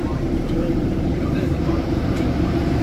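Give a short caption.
Bus engine and road rumble heard from inside a moving double-decker bus.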